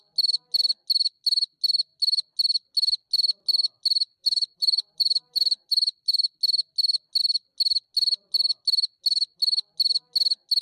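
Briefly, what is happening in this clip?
Cricket chirping.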